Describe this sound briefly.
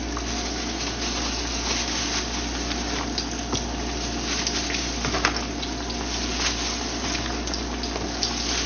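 Battered porgy frying in hot oil in a skillet.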